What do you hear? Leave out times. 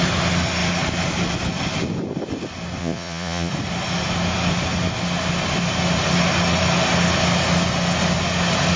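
New Holland combine harvester running steadily at work in wheat, a loud continuous engine and machinery hum.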